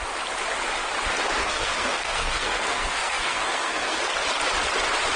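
Recorded ocean waves washing on a shore: a steady hiss of surf that swells slowly.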